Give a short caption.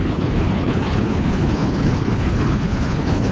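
Steady wind buffeting the microphone over the rumble of rough surf breaking on the beach.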